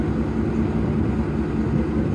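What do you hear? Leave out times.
Diesel-electric locomotive engine (Pakistan Railways ZCU-30) running steadily at low power: a constant, even drone with no horn.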